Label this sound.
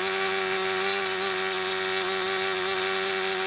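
model engine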